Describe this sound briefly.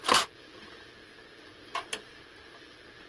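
Scattered clicks and clatters of metal shielding and plastic casing parts of an Xbox 360 console being handled and taken apart by hand.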